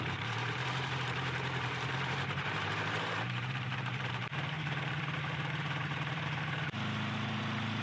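Two-stroke engine of an Avid light aircraft running at low power with the propeller turning. The engine note shifts pitch a few times and steps up near the end.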